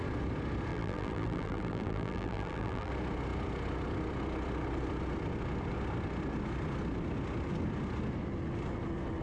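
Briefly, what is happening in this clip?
Trailmaster MB200 minibike's 196cc single-cylinder engine running under way as it is ridden. Its pitch rises and falls with the throttle, over a low wind rumble on the microphone.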